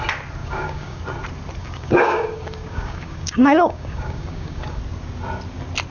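A dog barking: a short, sharp bark about two seconds in, then a louder, longer bark about three and a half seconds in whose pitch rises and falls with a wavering, howl-like quality.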